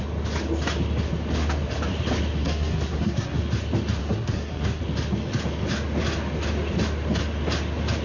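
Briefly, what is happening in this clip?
LHB passenger coaches running at speed, a steady rumble with the clickety-clack of wheels over rail joints.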